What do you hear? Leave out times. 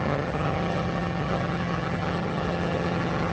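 ATV engine running steadily while the quad is ridden along.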